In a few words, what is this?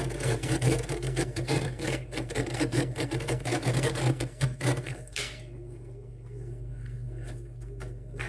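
freezer frost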